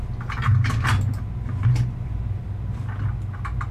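Light plastic clicks and rattles from handling an HO scale model tank car: a quick cluster about half a second to a second in, then single clicks near two and three seconds, over a steady low hum.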